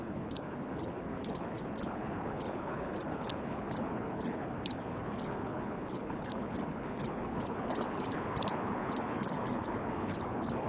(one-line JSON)
{"title": "köln, genter str. - grille / cricket", "date": "2010-06-29 23:25:00", "description": "lonely cricket in ivy bush. warm summer night.", "latitude": "50.94", "longitude": "6.94", "altitude": "54", "timezone": "Europe/Berlin"}